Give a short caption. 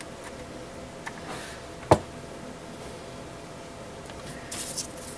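Light handling sounds of ribbon pieces and a hot glue gun on a tabletop.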